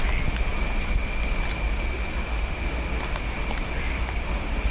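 Night ambience in light drizzle: a steady high-pitched insect drone with a faster, evenly pulsing insect trill above it, scattered light ticks of raindrops, and a low rumble underneath.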